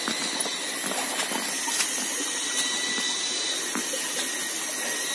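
A small forest stream flowing, heard as a steady, even hiss of water, with a constant high-pitched whine over it and a few faint light clicks.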